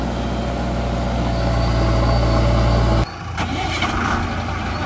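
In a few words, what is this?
diesel engine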